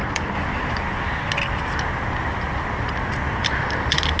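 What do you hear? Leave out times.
Climbing rope and metal climbing hardware being handled: scattered small clicks and clinks over a low steady rumble.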